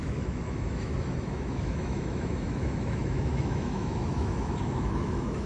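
Steady low rumble of city traffic, swelling slightly about halfway through.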